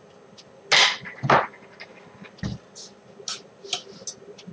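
Kitchen things being handled: two sharp knocks about a second in, half a second apart, then a duller thump and a few light ticks, as a container and utensils are set down on a wooden board and used in a steel saucepan.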